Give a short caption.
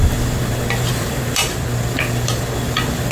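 Scattered sharp clicks and ticks.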